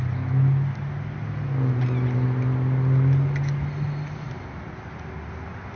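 Low hum of a vehicle engine running, louder for the first four seconds or so, then fading to a faint background drone.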